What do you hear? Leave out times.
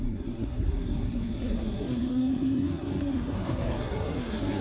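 A Deutsche Bahn S-Bahn electric multiple unit running close past on the track.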